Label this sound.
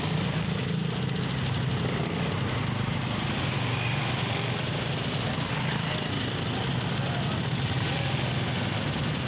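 motorcycle engine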